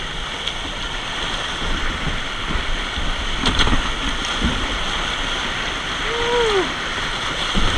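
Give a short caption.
Whitewater rushing and splashing around a kayak as it runs into a river rapid.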